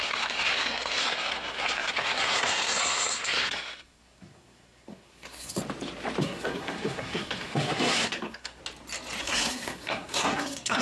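Money being counted out of a hat on a desk: a rustling of banknotes and clinking of coins for about five seconds. After a brief quiet gap, scattered footsteps and metallic clicks follow.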